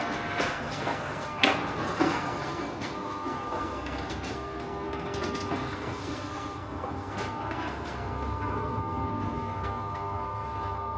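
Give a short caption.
Ganz-MÁVAG diesel multiple unit running, heard inside the passenger car: a steady engine and running-gear drone with several held tones.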